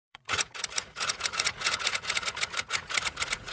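A fast, even run of typing clicks, like typewriter keys, about eight a second, starting half a second in.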